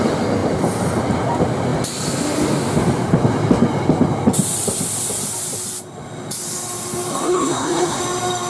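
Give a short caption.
NJ Transit commuter train arriving.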